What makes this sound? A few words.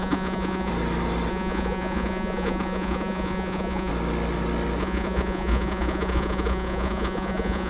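lawn mower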